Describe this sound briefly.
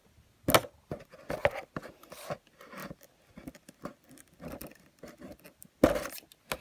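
A cardboard toy box being handled and opened by hand.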